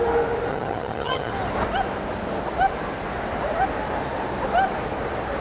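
A dog giving short, high-pitched yips and whines, about one a second, over the steady murmur of a large indoor hall.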